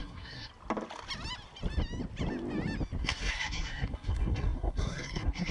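A flock of gulls calling over and over, many short calls overlapping, as they work a bait school that has just been busted by feeding fish. A steady low rumble of wind on the microphone lies under the calls.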